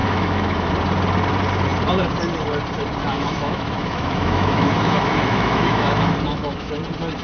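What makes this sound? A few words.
bus engine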